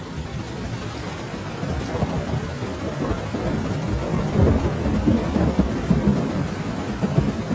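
Steady rain with a long roll of thunder, a deep rumble that swells through the first half and stays loud with crackling peaks.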